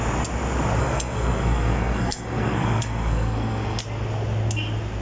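Bolo knife chopping into a moringa trunk: about seven sharp strikes at an irregular pace, two or three of them louder than the rest.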